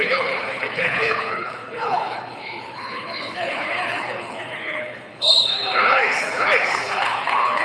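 Several voices calling out over one another, echoing in a large gym, growing louder from just under five and a half seconds in.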